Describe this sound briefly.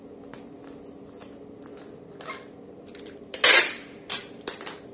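Black bubble-wrap packaging crinkling and crackling as a gloved hand presses and smooths it.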